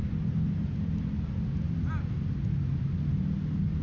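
Steady low outdoor rumble, with a few faint sharp taps of footballs being kicked in passing drills and a brief faint call about two seconds in.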